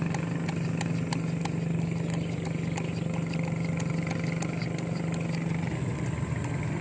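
A steady engine drone running on throughout, its tone wavering about five and a half seconds in, with faint regular clicks about three a second over it.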